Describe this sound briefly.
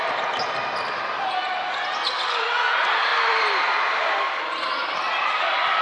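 Basketball game sound in a large gym: a ball dribbling on the hardwood court, with voices calling out.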